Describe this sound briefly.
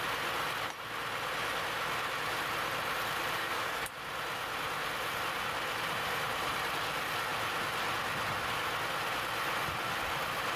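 Diesel engine of a small narrow-gauge diesel locomotive running steadily.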